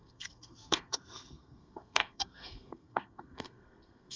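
About eight sharp, irregular clicks and taps with a little rustle between them, from a computer's mouse and keyboard being worked while a screen share is switched.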